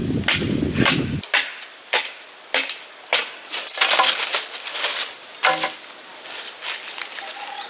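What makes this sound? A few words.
chopping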